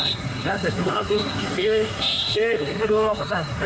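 A man talking in a steady flow, with road traffic running in the background.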